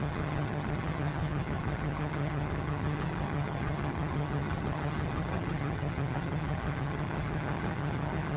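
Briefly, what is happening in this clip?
Fishing boat's engine idling, a steady low drone with an even pulsing beat.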